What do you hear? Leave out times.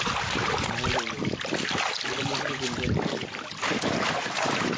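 Water splashing and sloshing as fish crowded in a seine net thrash at the surface and men wade and handle them, with irregular splashes and drips throughout.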